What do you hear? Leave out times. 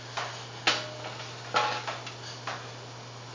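Sharp, irregular knocks of a cleaver and boning knife striking a thick wooden chopping block while a whole raw duck is chopped and boned, some knocks with a short metallic ring. A steady low hum runs underneath.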